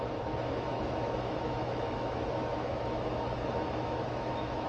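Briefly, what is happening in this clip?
Steady, unbroken noise from the cooling fans of lab test instruments, with a low hum and a faint high steady tone running through it.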